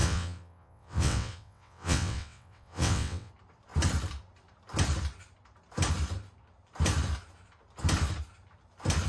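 Pit bike kick-starter kicked over about once a second, ten times in a row, each kick a loud clunk with a short rush of noise as the single-cylinder four-stroke engine is spun against a compression gauge screwed into the spark plug hole. This is a cranking compression test, so the engine does not fire.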